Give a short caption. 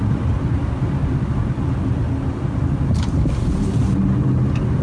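Car engine and road noise heard from inside the cabin while driving, the low engine hum swelling and easing several times.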